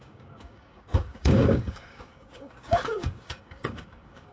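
A football kicked with a thud about a second in, then slamming into wooden boards with a loud bang a moment later; a few lighter knocks and a short shout follow.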